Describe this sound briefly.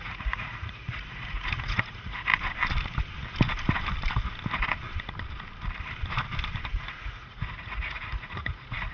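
Mountain bike ridden fast down a dirt singletrack: wind rushing over the microphone.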